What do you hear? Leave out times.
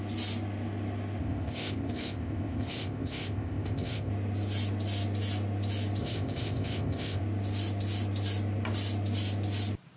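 Steady electric motor hum at the spray booth.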